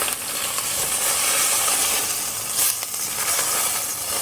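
Swordfish steak sizzling steadily as it sears in hot oil in a stainless steel frying pan.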